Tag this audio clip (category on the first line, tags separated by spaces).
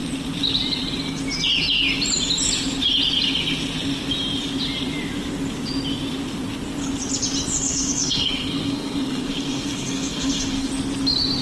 Soundscapes > Nature
natural-soundscape nature sound-installation soundscape raspberry-pi modified-soundscape Dendrophone field-recording alice-holt-forest artistic-intervention data-to-sound phenological-recording weather-data